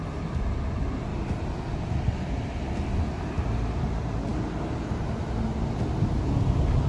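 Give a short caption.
Swollen, muddy floodwater rushing fast past a damaged culvert, with wind buffeting the microphone.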